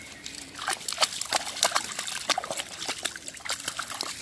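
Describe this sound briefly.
Dogs and puppies panting and moving about, with irregular crunching and scuffing of feet and paws on sandy ground and dry twigs.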